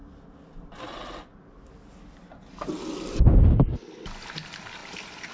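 Hands being washed at a bathroom sink: a short rubbing sound about half a second in, a thump a little past the middle, then the mixer tap running steadily into the basin.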